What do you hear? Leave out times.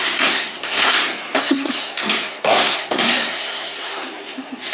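German shepherd playing with a hollow tube toy on a vinyl floor: rapid clattering knocks and scrapes of the tube being pushed, batted and dropped, mixed with the dog's scrabbling feet. The clatter comes in busy spells.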